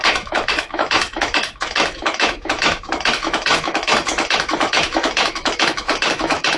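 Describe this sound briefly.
Hand-pumped hydraulic engine crane raising its boom.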